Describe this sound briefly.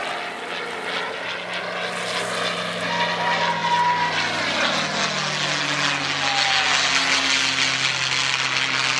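North American P-51D Mustang's Packard Merlin V-12 engine and propeller running through an aerobatic display.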